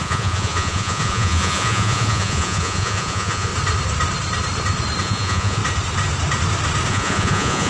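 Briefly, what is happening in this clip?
Road traffic: a steady low engine rumble with a faint steady whine above it.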